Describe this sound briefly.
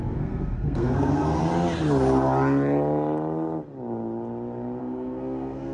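BMW X4 G02's 2.0-litre turbocharged four-cylinder engine through an aftermarket RES valved exhaust, accelerating hard through the gears. The revs climb and drop back at each upshift, many times over.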